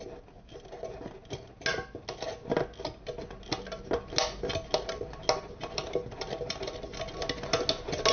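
Thin tin-can metal crinkling and clicking as a partly cut-out disc in the can's side is bent back and forth by hand; sparse at first, then a dense run of sharp clicks from about one and a half seconds in.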